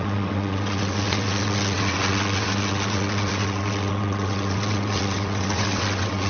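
A steady low electrical hum with an even hiss over it, and faint rustling from a plastic-gloved hand rubbing flour onto raw chicken in a metal bowl.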